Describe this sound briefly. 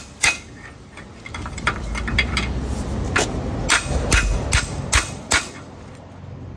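Claw hammer striking a steel storm-drain grate and a metal bar wedged into it.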